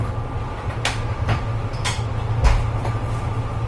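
Inside a SEPTA Regional Rail car standing at a station: a steady low hum from the car's equipment with a faint steady high tone over it, broken by a few sharp clicks and a loud thump at the very end.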